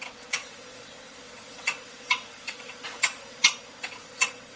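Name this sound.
wrench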